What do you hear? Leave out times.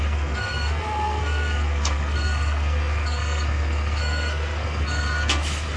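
A dump truck's reverse alarm beeping at an even pace over its idling diesel engine as the truck backs up to be hitched to a trailer.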